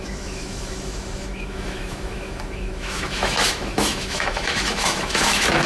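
A large sheet of paper being handled, rustling and crinkling, with several sharp crackles in the last two seconds; before that only a faint steady hum.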